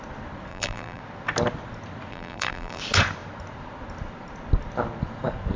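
Irregular clicks and taps of a computer mouse and keyboard on a desk, with a louder knock about two and a half seconds in and a dull low thump near the end.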